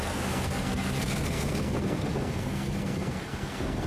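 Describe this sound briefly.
Car on the move: a low engine hum under heavy wind buffeting the microphone.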